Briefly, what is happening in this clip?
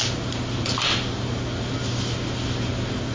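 Handling clicks and knocks from hot-gluing a cardstock circle.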